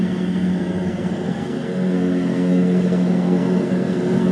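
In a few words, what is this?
lawn tractor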